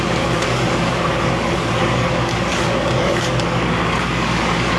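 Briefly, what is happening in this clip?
Steady hum and rushing air of a powder coating setup: the spray booth's exhaust fan running while compressed air blows powder out of the powder coating gun.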